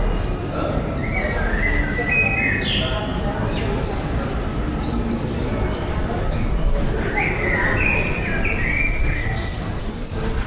bonn altstadt, mauersegler - mauersegler im juli 2006
Bonn, Germany, 26 September